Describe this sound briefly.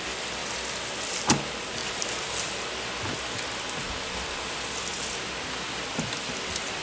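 Steady kitchen background hiss and low hum.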